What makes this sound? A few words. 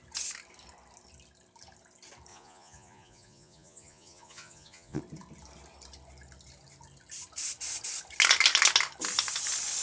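spray can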